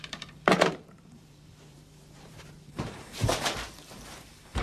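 Household handling noises, no speech: a few quick clicks and a sharp thump, typical of a telephone handset being put down on its cradle. Later comes a louder rustling stretch and another short thump, like a door and someone coming into a room.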